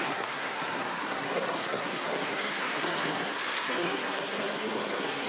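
Steady outdoor street ambience: an even, noisy hiss with no distinct events, like wind and distant traffic blended together.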